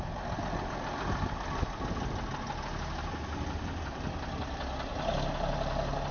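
Leyland Atlantean double-decker bus's rear-mounted diesel engine running as the bus passes and pulls away, with a change in the engine note about four and a half seconds in.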